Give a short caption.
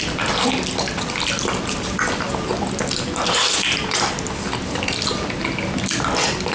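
Close-miked wet chewing of soft, gelatinous beef kikil in spicy broth: sticky mouth clicks and smacks.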